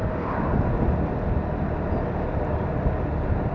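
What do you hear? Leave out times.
Honda Forza 300 scooter's single-cylinder engine running at a steady cruise, mixed with wind and road noise.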